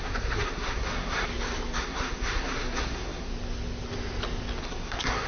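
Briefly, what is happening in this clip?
Hex key working a brake-lever clamp bolt on an e-bike handlebar: a string of small clicks and scratches.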